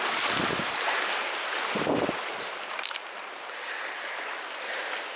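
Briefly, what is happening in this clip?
Sea surf washing on a pebble shore.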